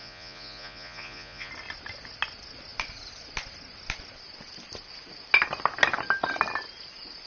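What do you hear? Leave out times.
Stone being knocked with a hammer while slabs are laid for a path.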